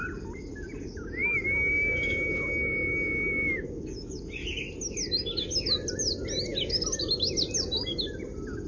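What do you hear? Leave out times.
A white-eye (pleci) singing rapid, high twittering 'kriwik' phrases.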